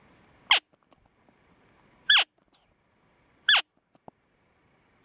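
Primos Hoochie Mama push-button elk cow call on its lost cow setting, pressed four times. It gives four short, high calls about a second and a half apart, each sliding steeply down in pitch, imitating a lost cow elk.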